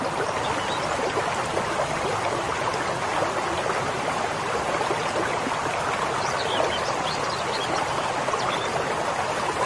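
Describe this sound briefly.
Steady rushing of water flowing along a small concrete irrigation channel.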